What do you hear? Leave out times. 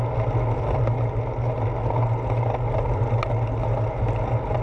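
Steady riding noise of a bicycle on a paved path, heard through a handlebar-mounted camera: a constant low wind-and-road rumble with scattered small clicks and rattles.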